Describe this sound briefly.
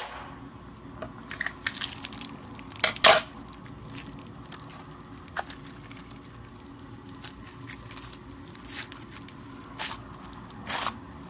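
Slime ASMR sounds: scissors snipping into a slime-filled stress ball.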